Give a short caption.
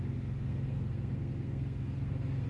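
Cessna 172's four-cylinder piston engine and propeller running, heard from inside the cabin.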